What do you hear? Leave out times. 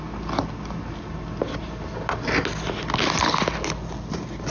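Handling noise close to the microphone as the camera is moved: a few sharp clicks.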